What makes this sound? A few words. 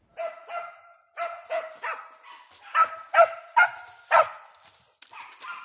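dog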